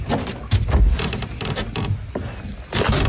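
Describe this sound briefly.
A white lioness biting into a whole watermelon, the rind cracking and crunching in a series of sharp snaps.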